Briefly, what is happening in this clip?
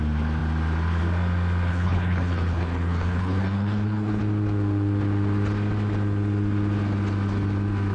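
Arctic Cat 1100 turbo snowmobile's three-cylinder four-stroke turbo engine with an MBRP exhaust, running hard at high speed.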